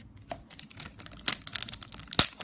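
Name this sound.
booster pack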